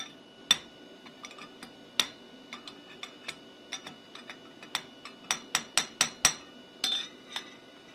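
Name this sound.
hammer on anvil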